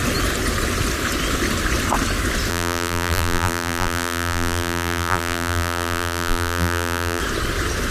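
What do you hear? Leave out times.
Small woodland brook running over stones: a steady trickling, babbling rush of shallow water, with a few brief clicks.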